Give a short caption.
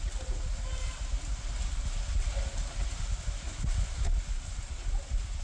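Rain falling on a shallow sheet of water running over a road, heard as an even hiss, under a steady low rumble.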